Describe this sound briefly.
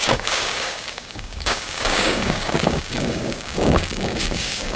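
Wet sponges squeezed by hand, several squeezes one after another.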